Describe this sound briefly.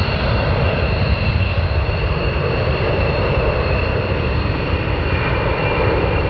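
C-17 Globemaster III's four Pratt & Whitney F117 turbofan engines on a low pass.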